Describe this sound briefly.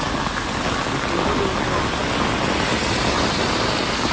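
Heavy rain falling steadily on a street and pavement, a dense, even hiss.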